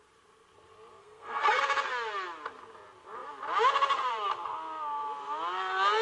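Sport motorcycle engine revving: its note climbs steeply and drops back three times, about one and a half seconds in, about three and a half seconds in and again near the end, holding a steadier note between the last two.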